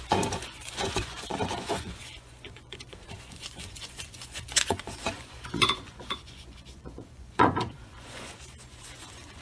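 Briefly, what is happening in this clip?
Scattered light clinks, knocks and rustling as gloved hands twist and tug rubber hoses on an oil catch can's metal hose-barb fittings and clamps.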